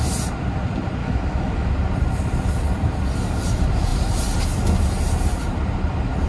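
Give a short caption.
Inside a Skoda Kodiaq SUV driving slowly: a steady low rumble of engine and tyres.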